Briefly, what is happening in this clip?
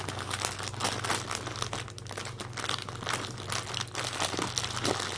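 Snack chip bag crinkling and crackling continuously as a Norwegian Elkhound licks for crumbs deep inside it, its tongue and muzzle working against the bag.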